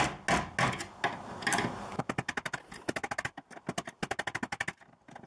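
Hammer tapping the conduit locknut tight inside the charging station's enclosure: several sharp knocks about a third of a second apart, then from about two seconds in fast runs of light taps, roughly ten a second, with short pauses between.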